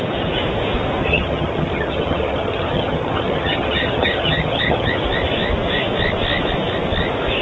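Steady hiss from an outdoor wildlife camera's microphone. About three and a half seconds in, a small animal's chirping call joins it: about a dozen short chirps at roughly four a second, stopping near the end.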